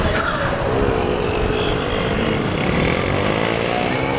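Motorcycle engine revving, its pitch sinking over the first couple of seconds and climbing again near the end, with wind buffeting the microphone.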